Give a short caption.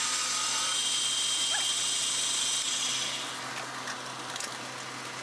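Bridgeport-type milling machine's roughing end mill side-cutting a steel angle-iron plate, a steady high whine.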